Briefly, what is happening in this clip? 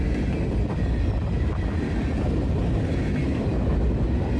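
Freight train rolling past close by.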